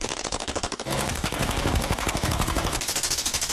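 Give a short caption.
Sustained fully automatic gunfire from a succession of different machine guns and rifles.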